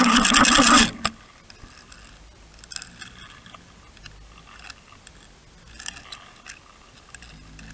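Underwater camera rig jerked about: about a second of rapid clicking, rattling and scraping at the start, then faint background water noise with a few scattered soft ticks.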